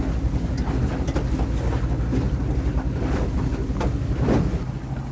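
A motorboat's engine running steadily while the boat is underway, with wind buffeting the microphone and water splashing. About four and a half seconds in, the sound drops in level and the engine hum changes.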